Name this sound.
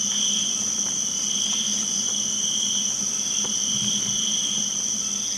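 insects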